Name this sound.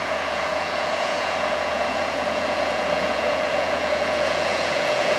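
diesel locomotive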